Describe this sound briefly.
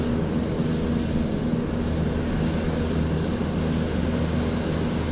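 Steady drone of an Airbus A320 airliner, a low, even hum with a hiss over it.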